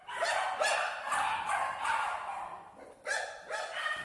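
Dog barking repeatedly, with a brief pause near the end.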